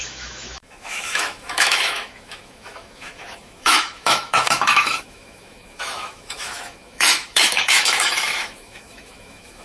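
Sharp knocks and clattering in two flurries, about four seconds in and again about seven seconds in, with softer rustling before the first.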